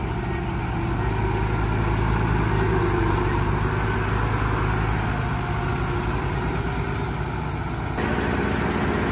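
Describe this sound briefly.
Heavy diesel engines of earthmoving machines, bulldozers and dump trucks, running steadily. The engine note changes abruptly several times.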